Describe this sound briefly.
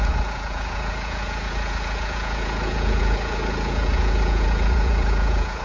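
An engine idling steadily, its hum holding an even pitch.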